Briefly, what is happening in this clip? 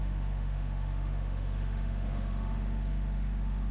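Mahindra 1626 compact tractor's three-cylinder diesel engine running steadily.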